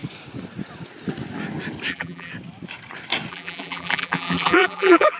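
Indistinct voices and scuffing outdoor noise, then from about four and a half seconds in loud, repeated high-pitched laughter breaking out at a failed rail grind.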